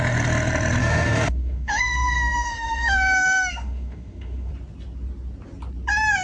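A burst of harsh noise lasting about two seconds, then a cat meowing twice: two long, drawn-out meows, each sliding down in pitch.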